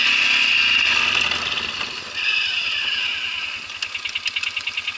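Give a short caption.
ATV engine running over snow, ticking over at low speed.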